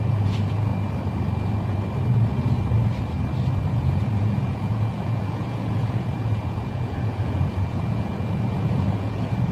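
Steady low rumble with a thin, steady high tone above it, and a few faint clicks in the first four seconds.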